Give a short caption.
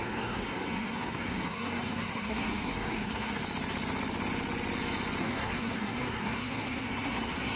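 Single-cylinder engine of a Landmaster two-wheel tractor running steadily, belt-driving a portable sawmill's spinning circular saw blade.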